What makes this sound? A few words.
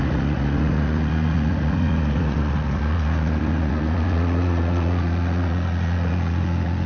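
ATV engine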